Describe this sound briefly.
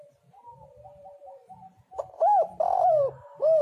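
Spotted dove cooing: soft coos.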